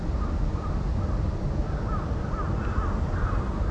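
Birds calling in a quick series of short chirps, busiest from about two to three and a half seconds in, over a steady low rumble.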